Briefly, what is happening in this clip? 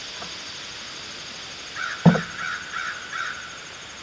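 Outdoor ambience with a steady high hiss and a few light knocks.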